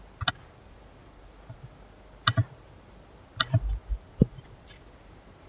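Computer mouse clicking a handful of times, some clicks in quick pairs, with a soft low thump about four seconds in.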